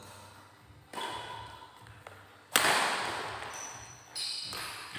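Badminton rally: a sharp racket strike on the shuttlecock about halfway through, the loudest sound, ringing on in the echoing hall, with smaller knocks of play before and after it.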